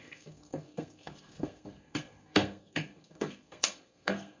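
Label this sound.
egg cracking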